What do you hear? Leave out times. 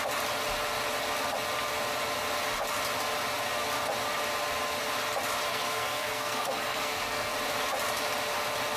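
Encad NovaJet 750 wide-format inkjet printer printing.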